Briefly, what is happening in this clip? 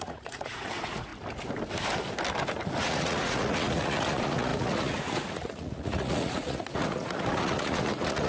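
Muddy water sloshing and splashing as a plastic basin scoops it up and throws it out, bailing a ditch by hand.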